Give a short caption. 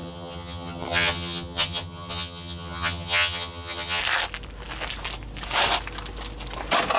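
Scattered clanks, clicks and rattles of hand work on a semi-truck seat and its mounting hardware, over a steady low rumble.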